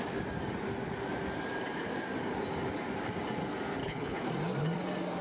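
Cable-logging yarder running while its carriage travels along the skyline cable: a steady mechanical rumble and whir with faint high whines. Near the end a lower note rises and then holds steady.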